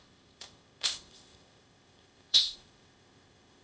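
Two sharp clicks of a spice jar as cinnamon is added to a saucepan of oatmeal, about one second and two and a half seconds in, the second the louder, with a fainter tick before the first.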